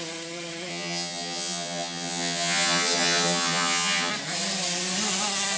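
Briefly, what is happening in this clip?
Several motocross bike engines running and revving at once, their pitch rising and falling as the riders open and close the throttle.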